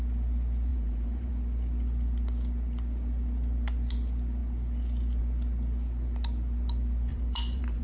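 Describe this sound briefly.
Carving knife slicing small chips off a hand-held wood carving.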